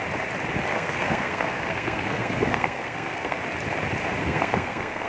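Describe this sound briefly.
Heavy rain pouring steadily with wind, an even dense hiss, with a few low rumbles of wind gusting on the microphone.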